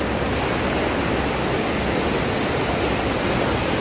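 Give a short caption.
A river in full flood, its muddy water churning and rushing past in a steady, loud rush of turbulent water.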